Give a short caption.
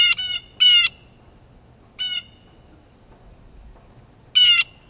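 Blue jays giving repeated harsh, downslurred jeer calls, mobbing calls at a bald eagle in its nest.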